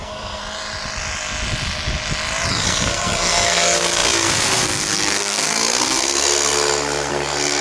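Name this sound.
model airplane engine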